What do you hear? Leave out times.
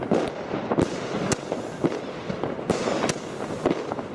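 Royal Fireworks 'Passion Flower' consumer fireworks cake firing: a continuous run of shots launching and bursting in the air, with frequent sharp cracks.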